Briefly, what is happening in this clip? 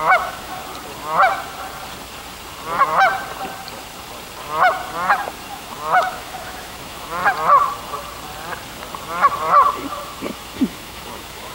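A flock of Canada geese honking.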